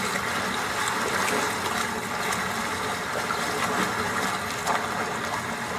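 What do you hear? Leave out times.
Beach ambience recording: a steady wash of noise with small scattered crackles.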